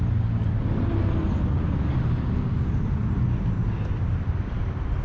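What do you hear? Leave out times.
Steady low rumble of nearby highway traffic.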